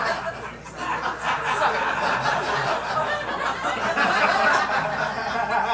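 Comedy club audience laughing at a roast joke: many voices laughing together throughout.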